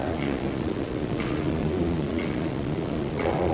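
Wall clock ticking faintly and evenly, once a second.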